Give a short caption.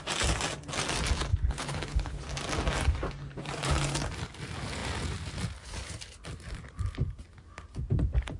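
Insulation batts and their plastic wrapping being handled: crinkling, rustling and tearing with scattered small knocks.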